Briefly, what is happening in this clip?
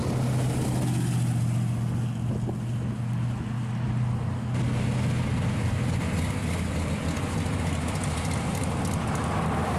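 Hot rod and muscle car engines, among them a supercharged Camaro's, running as the cars drive past one after another, with revs rising and falling.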